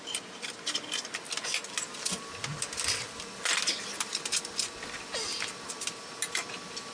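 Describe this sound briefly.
Scattered light metallic clinks and taps as metal parts and tools are handled, with a few sharper knocks.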